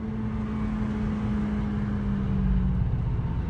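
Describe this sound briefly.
Honda Civic Type R (EP3)'s 2.0-litre four-cylinder i-VTEC engine heard from inside the cabin while being driven hard on track.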